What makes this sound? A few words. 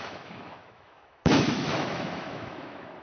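fireworks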